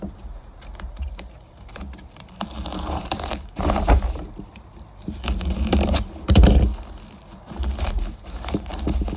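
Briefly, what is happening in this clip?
A taped plastic mailer being handled, slit with a utility knife and torn open: crinkling plastic, the blade scraping through tape, and tearing, with irregular knocks on the wooden tabletop.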